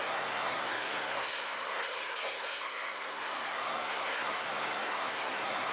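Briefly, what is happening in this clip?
Turret lathe running with a steady noisy whir while a turret tool cuts the spinning bar stock.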